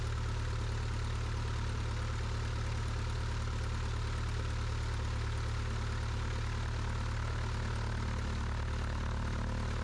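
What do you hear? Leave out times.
Cessna 172's piston engine and propeller running at low taxi power, a loud, steady drone that holds even throughout.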